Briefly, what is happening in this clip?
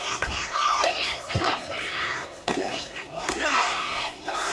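Children in the crowd shouting and cheering with high-pitched excited voices.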